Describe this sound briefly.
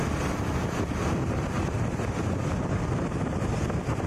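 Steady wind rush on the microphone of a moving motorcycle, with the motorbike's engine running underneath.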